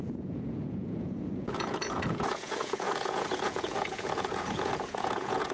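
Low wind and sea noise, then from about two seconds in an anchor chain rattling and clinking as it runs over the bow roller.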